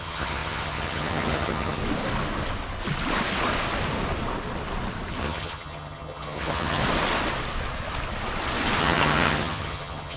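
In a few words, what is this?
ocean waves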